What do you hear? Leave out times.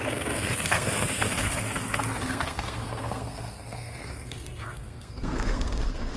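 Polygon Siskiu full-suspension mountain bike ridden downhill on a dirt trail. Wind buffets the handlebar camera's microphone over tyre noise and the clatter and rattle of the bike over bumps.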